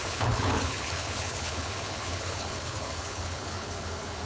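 Pot of red curry with coconut milk simmering on the stove: a steady hiss, with one brief knock or clatter about half a second in.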